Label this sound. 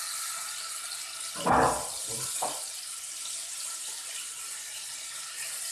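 frying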